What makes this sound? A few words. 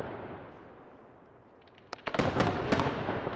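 fireworks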